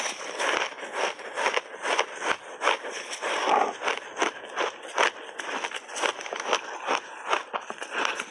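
Close-up chewing of a mouthful of crunchy purple frozen ice coated in matcha powder: quick, irregular crunches, several a second.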